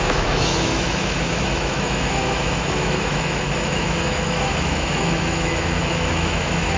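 A steady, low mechanical drone of running machinery, with a constant hum and a hiss above it.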